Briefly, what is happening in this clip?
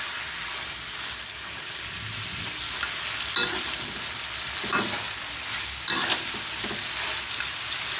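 Pieces of duck sizzling in oil in a wok while being stirred with a metal spatula.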